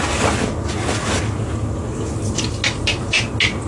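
A few short, sharp clicks from handling things on the work table, bunched together from about two and a half seconds in, over faint room noise.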